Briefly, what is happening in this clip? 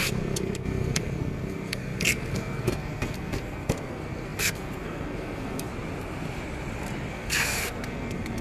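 Brown packing tape being pulled off its roll in several short screeching strips and pressed onto a cardboard box, with small crackles and taps between pulls. A steady vehicle rumble runs underneath.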